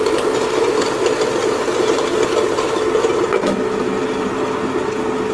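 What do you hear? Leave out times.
Stone melanger running steadily: its motor hums while the stone rollers roll and rattle round the drum, grinding cocoa nibs into liquid chocolate.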